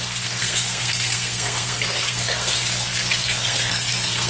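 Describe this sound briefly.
Pond water running and trickling steadily, with scattered small drips, over a steady low hum.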